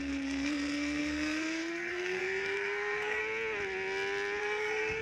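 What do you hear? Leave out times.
Racing motorcycle engine heard from on board at high revs, its pitch climbing with short breaks at each upshift.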